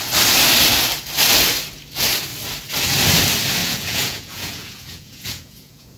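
Rustling of things being handled, in several bursts over about five seconds, with a few light knocks among them, then fading.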